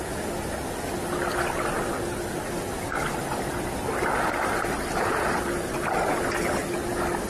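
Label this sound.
water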